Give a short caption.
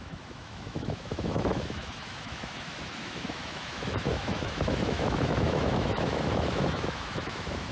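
Heavy beach-break surf crashing and whitewater washing up the shore, with gusty wind buffeting the microphone.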